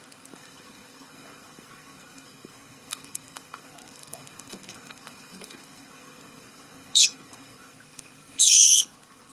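Young budgerigars calling while being hand-fed from a spoon: a short shrill chirp about seven seconds in, then a longer, louder squawk a second and a half later, begging calls for food.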